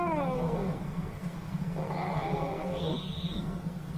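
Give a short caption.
Domestic cat meowing.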